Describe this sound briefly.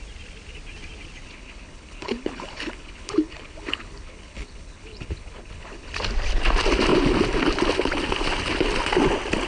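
Water splashing and sloshing as a barbel caller rod (roepstok) is worked in the river to call sharptooth catfish.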